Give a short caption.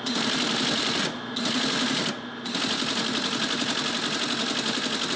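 Teletype ASR 33 being reassembled and started.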